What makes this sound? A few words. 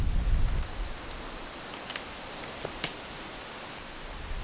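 wind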